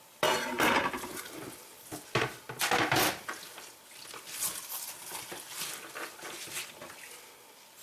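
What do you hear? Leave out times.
French billhook chopping and cutting through a partly thawed whole chicken on a plastic cutting board: irregular sharp knocks of the blade striking the board.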